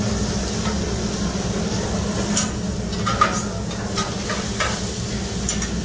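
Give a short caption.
Meat, vegetables and shrimp sizzling on a large steel flat-top Mongolian barbecue griddle. Metal spatulas scrape and clink against the griddle in short, irregular strokes over a low steady hum.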